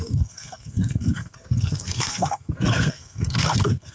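Water sloshing and gurgling in short, irregular splashes, with a few drips.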